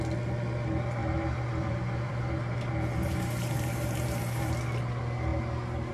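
Steady hum of a bathroom ceiling exhaust fan. About three seconds in, a brief high hiss joins it for under two seconds.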